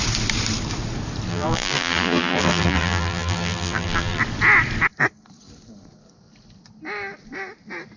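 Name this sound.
shotgun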